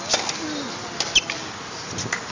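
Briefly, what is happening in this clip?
Tennis ball struck by racquets and bouncing on a hard court: many sharp, irregular knocks, with people talking in the background.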